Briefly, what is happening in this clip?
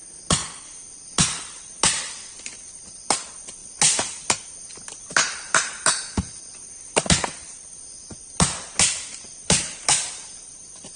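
Machete blows chopping open hard, woody Brazil nut pods.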